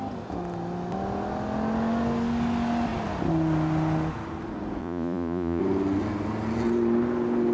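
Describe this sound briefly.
Audi TT RS's turbocharged 2.5-litre five-cylinder engine accelerating hard through the gears.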